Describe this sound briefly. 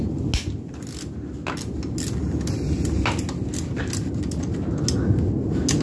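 Irregular metallic clicks and clinks of a socket wrench working the engine-cover bolts of a 150cc ATV engine as they are loosened and taken out, over a steady low rumble.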